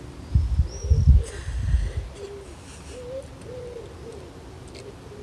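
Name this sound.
pigeon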